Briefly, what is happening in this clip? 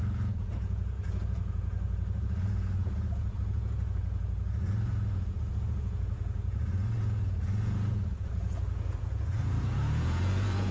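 CFMOTO ZForce 950 side-by-side's V-twin engine running under way, its note swelling and easing as the throttle is worked.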